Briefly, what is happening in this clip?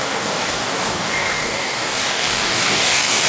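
Creek water spilling over a low stone-and-mortar dam and splashing onto the rock below.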